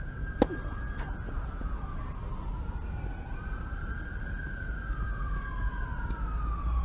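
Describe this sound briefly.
Emergency-vehicle siren wailing, its pitch sliding slowly down and back up in overlapping sweeps, over a steady low rumble.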